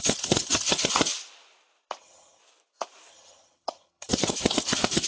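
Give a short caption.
Fireworks going off.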